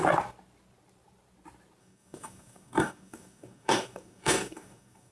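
An electric longboard's black plastic battery cover being set onto the deck and pressed into place: a short scrape, then a few sharp plastic knocks and clicks, the loudest near the end.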